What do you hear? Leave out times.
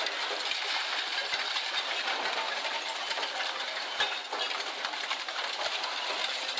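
Zato Blue Devil twin-shaft shear shredder tearing up scrap steel: a steady, dense clatter and clinking of metal pieces.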